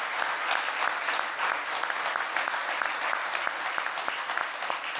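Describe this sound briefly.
Congregation applauding.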